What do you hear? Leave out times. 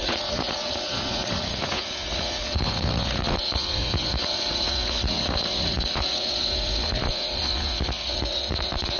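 Ultrasonic cleaner running: a steady high-pitched whine and hiss with irregular crackling clicks. This is the sound of cavitation in the bath, which is pitting holes in a sheet of aluminium foil.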